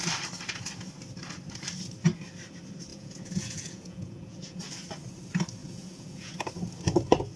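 Light handling sounds on an electric pizza maker: scattered soft taps and scrapes on its nonstick plate, then a couple of sharper knocks about seven seconds in as its domed lid is closed.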